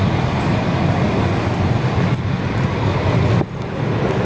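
Steady city street traffic noise with a low rumble. The level drops sharply about three and a half seconds in, then picks up again.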